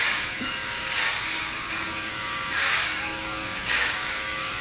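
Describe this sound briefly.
Electric hair clippers running faintly, buzzing steadily while being run through curly hair for a buzz cut.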